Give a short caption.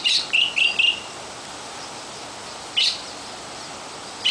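Northern mockingbird singing: a string of varied phrases, each a quick run of repeated chirps, with short pauses between them and a few single sharp notes later on.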